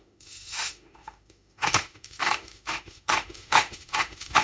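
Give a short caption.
Pepper mill being twisted over a bowl of vegetables.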